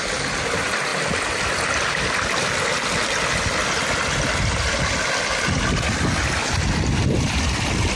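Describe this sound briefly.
Stream water running steadily and spilling over a small weir in a canal, with occasional low thumps on the microphone.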